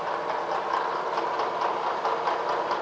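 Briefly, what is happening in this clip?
Vertical milling machine cutting metal with a long end mill: steady motor and spindle whine with a fast, even chatter from the cutter.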